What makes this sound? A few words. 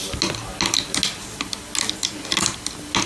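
loom hook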